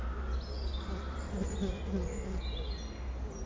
Brussels, Parc Duden, a dead bird near the water.
En promenade au Parc Duden à Bruxelles, jai vu un trou deau et une charogne pourrissante, un oiseau vraisemblablement.
Forest, Belgium, 16 June 2008